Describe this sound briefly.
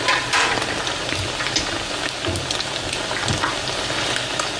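Fried eggs sizzling in a nonstick frying pan.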